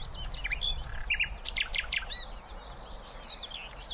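Several birds chirping and singing, with many quick up-and-down whistles and chirps over a soft steady hiss, starting suddenly.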